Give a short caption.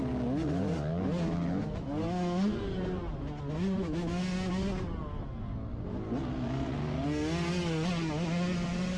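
Yamaha YZ125's two-stroke single-cylinder engine revving hard and shifting through the gears, its pitch climbing and dropping again and again.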